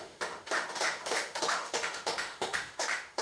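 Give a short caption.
A few people clapping.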